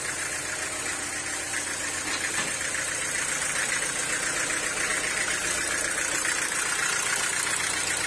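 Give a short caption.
Homemade band sawmill's engine running steadily without cutting, a constant low hum with a fast, even beat.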